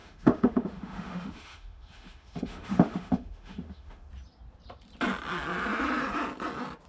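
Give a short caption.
A knife sawing and scraping through car-tyre rubber in quick rasping strokes, with a few sharper knocks and scrapes as the tyre is handled.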